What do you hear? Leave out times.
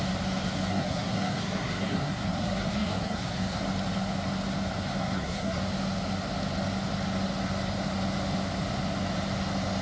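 Large Volvo crawler excavator's diesel engine running steadily under load, a loud constant machine drone with a steady low hum.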